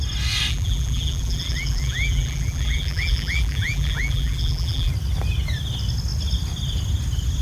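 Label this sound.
sea waves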